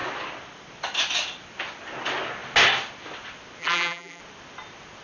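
Seeds being scraped out of a halved melon into a glass bowl: soft scraping, then two sharp knocks on the bowl about a second apart.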